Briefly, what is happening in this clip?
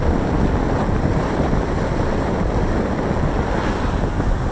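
Wind rushing over the microphone of a camera in a moving vehicle: a steady, loud rumble of wind noise.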